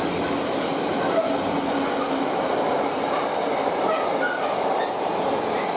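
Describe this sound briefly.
Container freight train's flat wagons passing close by, wheels rumbling steadily on the rails.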